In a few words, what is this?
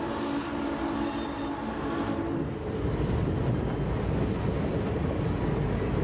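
train wheels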